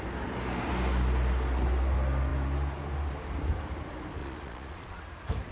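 A motor vehicle driving past close by: engine hum and tyre noise swell over the first couple of seconds, then fade away. A single sharp click near the end.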